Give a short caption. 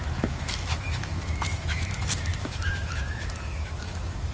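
Near-quiet outdoor background.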